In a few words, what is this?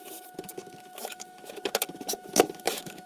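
plywood panels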